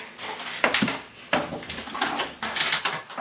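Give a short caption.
A power saw cutting through a fiberglass tub-shower surround.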